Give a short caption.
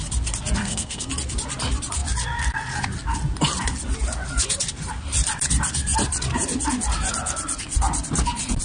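Irregular rubbing and scraping as an angle grinder's armature is handled and its copper commutator is rubbed clean, with scattered light clicks.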